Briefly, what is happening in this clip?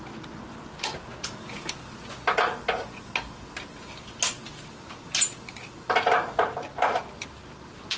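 Metal clinks and clanks from a rusty driveshaft U-joint and the differential's pinion yoke on a 2005 Chevy Silverado, being worked loose by gloved hands and a small metal tool. The knocks come irregularly, several of them ringing briefly.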